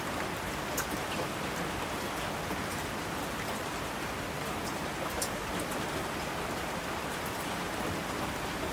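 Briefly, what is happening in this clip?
Steady rain falling on a surface, with scattered sharp drop ticks.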